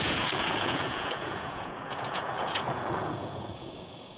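A single rifle shot: a sharp crack, then a long rolling echo off the valley slopes that fades away over about four seconds.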